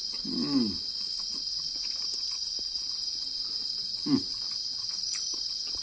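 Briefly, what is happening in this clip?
Steady high-pitched trilling of night insects, with a handful of short low voice sounds, brief hums or murmurs from the man eating, scattered through it.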